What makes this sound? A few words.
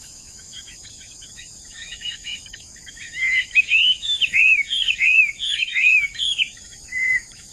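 birds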